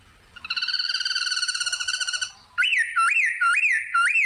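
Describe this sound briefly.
Leaf whistle imitating birdsong: a leaf held between the lips blown into a string of loud, high whistled phrases of fast trills, swooping up-and-down glides and quick repeated chirps, with short pauses between phrases.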